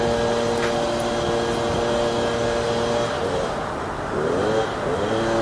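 Outdoor road-traffic background with a motor's steady multi-pitched hum that stops about halfway through. A few short sounds sliding up and down in pitch follow near the end.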